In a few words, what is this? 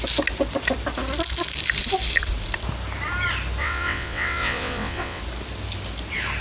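chicken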